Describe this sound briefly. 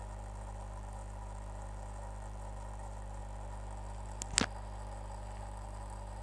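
Steady low electrical hum, like mains hum, with a faint hiss in the recording.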